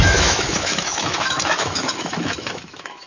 Window break
This is a sound of a window being broken.
glass, crash, shatter, breaking